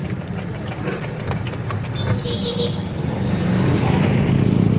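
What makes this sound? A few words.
street traffic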